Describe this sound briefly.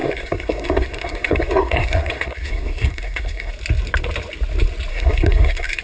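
Water sloshing and gurgling, heard muffled through a GoPro's waterproof housing held just under the sea surface, with irregular clicks and knocks against the housing as the speargun it is mounted on is handled.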